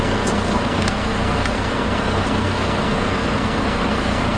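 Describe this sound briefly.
Large diesel tractor engine idling steadily, with a few small clicks and knocks over it.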